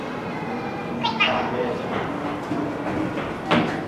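Children's voices in a classroom: indistinct chatter with a couple of short high-pitched exclamations, one about a second in and one near the end.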